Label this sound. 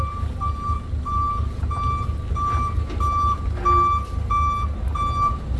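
reversing beeper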